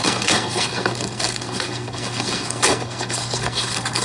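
Glued cardboard flap of a toy box being pried open and torn, with papery crackling and a few sharp snaps, the loudest about half a second in and another near three seconds.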